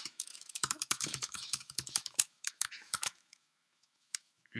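Computer keyboard typing: a quick run of keystrokes for about three seconds, then a pause with a single further key tap.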